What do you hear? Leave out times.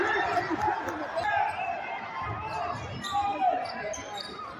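A basketball dribbling on a hardwood gym floor amid steady crowd chatter, echoing in a large gym.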